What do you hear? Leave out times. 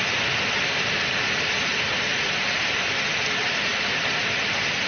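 Heavy rain falling steadily, a dense, even hiss without breaks or thunder.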